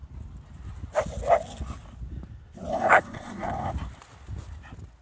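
A dog barking a few times, in two short pairs about a second and three seconds in.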